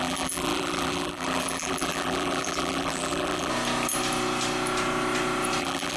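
Metal clinks from a wrench and chrome sink mixer fittings as a wall-mounted kitchen mixer tap is set onto its wall points and its nuts are turned: a few sharp clicks over a steady hum.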